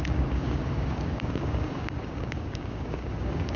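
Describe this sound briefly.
Steady rain falling, with a few louder single drops ticking at irregular moments.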